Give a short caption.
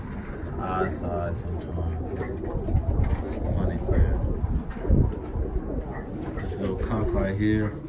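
Birmingham roller pigeons cooing, low repeated coos, with a few knocks.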